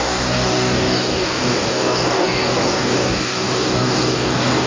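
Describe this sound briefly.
Pressure washer running, a steady motor hum under the hiss of its water jet blasting the floor of an M1101 trailer tub.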